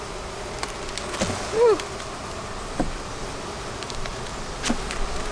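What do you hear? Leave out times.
Honeybees buzzing steadily over an open hive box, the hum of a busy, populous colony. There are a few light knocks as wooden hive frames are handled.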